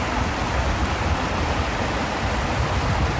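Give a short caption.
Steady rush of water falling down a small two-tier waterfall about 7 m high.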